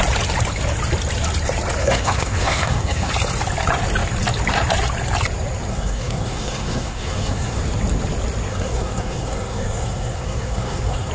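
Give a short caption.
Water trickling and splashing over stones, with many small clicks and splashes.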